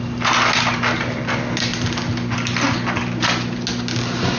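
Small plastic pieces handled on a tabletop: irregular light clicks and rattles of beads, plastic shells and clear plastic containers while slime is decorated, over a faint steady low hum.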